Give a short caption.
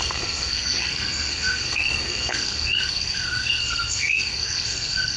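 Night chorus of coqui frogs: many overlapping short two-note calls, each ending in a quick upward sweep, repeating without pause over a steady high-pitched insect drone.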